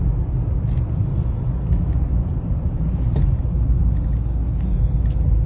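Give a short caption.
Steady low road and engine rumble inside a moving car's cabin, with a few light knocks.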